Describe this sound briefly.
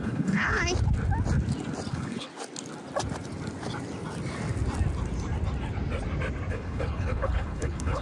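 Dog whining.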